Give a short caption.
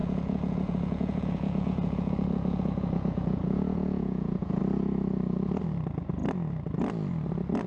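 2007 Kawasaki KX250F's single-cylinder four-stroke engine under way, revving up and dropping back again and again as it is throttled and shifted.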